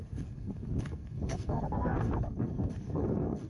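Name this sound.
footsteps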